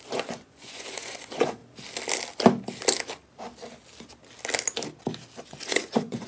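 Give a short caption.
Pink slime pressed and squeezed by hand, giving off bursts of many short crackles and crunches.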